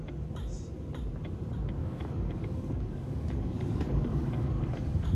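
Steady low rumbling noise on the handheld camera's microphone as it is carried, with faint scattered clicks.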